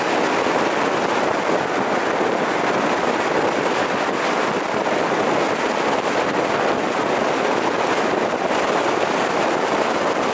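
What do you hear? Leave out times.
Steady rush of wind and tyre noise from a car driving at road speed, picked up by a camera mounted on its roof.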